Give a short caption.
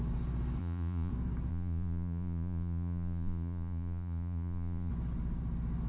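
Car engine and tyre noise heard from inside the moving car: a steady low drone with road hiss above it.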